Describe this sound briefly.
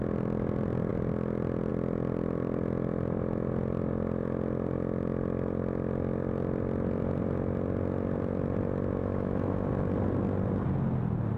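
Motorcycle engine running steadily at highway cruising speed.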